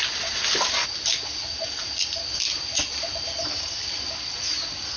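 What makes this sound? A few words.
corn husks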